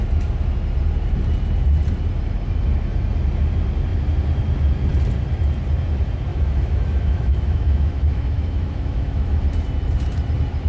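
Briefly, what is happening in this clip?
Cabin sound of a moving Scania Citywide LF CNG city bus: a steady low drone from its rear-mounted compressed-natural-gas engine and drivetrain, mixed with road and tyre noise. Scattered small interior rattles and clicks run through it.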